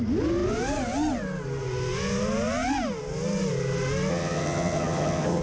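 FPV racing quadcopter's motors and propellers whining, the pitch rising and falling with each throttle punch. The sharpest rise comes about two and a half seconds in, and the pitch is steadier after that.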